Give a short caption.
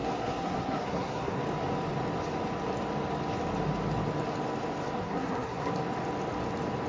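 Metal lathe running steadily while a parting tool, fed by hand with coolant, cuts a short bush off the bar stock, a steady tone sounding over the machine noise.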